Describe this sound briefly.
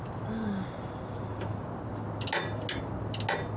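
Sharp metal clanks and taps of hand tools working on the school bus starter's mounting bolts, irregularly spaced, around fifteen in all, over a steady low hum.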